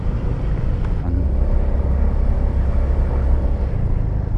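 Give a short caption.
A road vehicle driving along, heard from on board: a steady low engine and road rumble.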